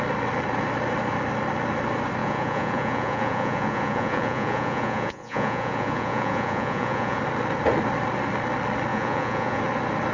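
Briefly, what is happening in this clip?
Handheld gas torch on a yellow fuel cylinder burning with a steady roar while a glass rod is heated in its flame.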